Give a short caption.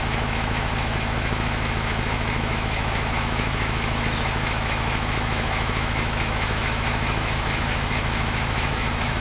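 Portable band sawmill's engine running steadily, not under load, with no cut being made.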